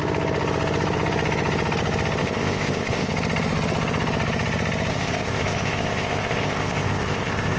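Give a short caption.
Zubr 12 hp motor-tractor's single-cylinder diesel engine working hard under load, pulling a trailer of firewood through mud. The sound is a steady, knocking chug.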